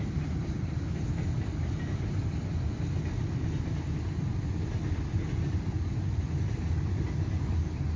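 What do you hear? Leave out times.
Long freight train of container flat wagons rolling past close by: a steady, loud low rumble of wheels on the rails.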